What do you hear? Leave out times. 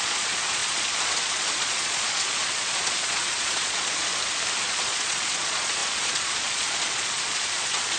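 Steady heavy rain drumming on a tin roof: a dense, even hiss with scattered sharper drop ticks, two of them standing out.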